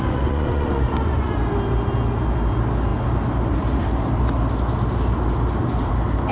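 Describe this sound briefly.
Inside an E233-3000 series motor car, the Hitachi IGBT-VVVF inverter and MT75 traction motors whine in a falling pitch over the rumble of the train as it slows for a station.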